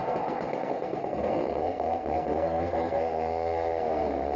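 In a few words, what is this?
moped engine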